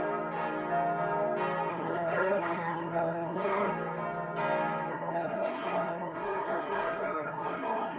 essen, old catholic church, bells
The new bells of the old catholic church also known as Friedenskirche recorded directly in the bell tower.
Projekt - Klangpromenade Essen - topographic field recordings and social ambiences